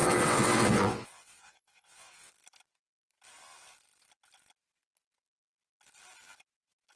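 Electric sewing machine stitching a seam in a quick burst of about a second, then stopping, followed by near silence.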